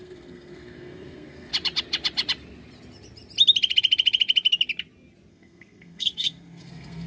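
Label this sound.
leafbird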